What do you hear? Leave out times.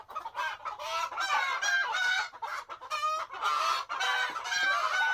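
A flock of desi chickens, hens and roosters, clucking and squawking together in a loud, overlapping din.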